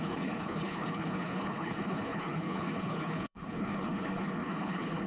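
Air fryer running at 185 °C just after being started, its fan giving a steady whir. The sound drops out for an instant a little over halfway through.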